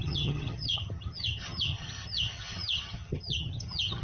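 Day-old baby chicks peeping, a faint steady string of short, high calls that each fall in pitch, about two to three a second.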